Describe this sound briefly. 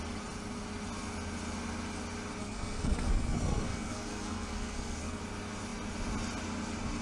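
Large farm tractor diesel engines running hard under load, pulling a mired tractor out of deep mud.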